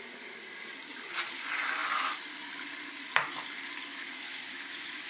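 Tap water running steadily into a sink. About two seconds in there is a short hiss of shaving foam dispensed from an aerosol can, and a little after three seconds a single sharp knock, the loudest sound.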